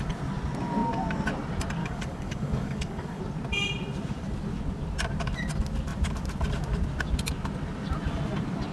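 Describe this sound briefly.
Scattered metallic clicks, knocks and light clinks as a car stereo head unit with a steel mounting bracket is handled and offered up to the dashboard opening, over a low steady hum.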